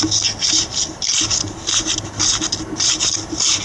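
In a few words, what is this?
magnet rubbing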